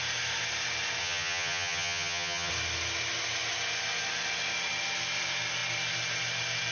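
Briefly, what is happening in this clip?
FLEX wet polisher running steadily, its motor holding one even pitch, while the spinning pad grinds across a vertical stone wall.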